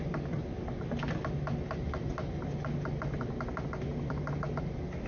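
Boosted Board Stealth electric drive motor clicking as it is turned by hand: a run of sharp, regular clicks, about four or five a second. It is the nasty clicking that the owner traced not to the bearings but to a faulty motor.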